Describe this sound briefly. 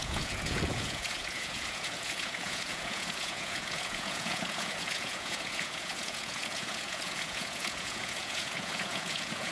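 Steady rush of running water.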